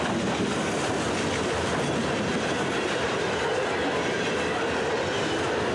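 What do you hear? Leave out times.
Covered grain hopper cars of a freight train rolling past close by: a steady, loud noise of steel wheels running over the rails.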